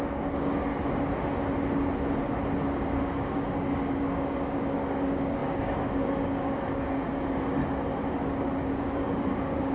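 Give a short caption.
E217-series commuter EMU running at steady speed, heard from inside the motor car MoHa E217-15: continuous wheel-on-rail rumble with a steady low hum.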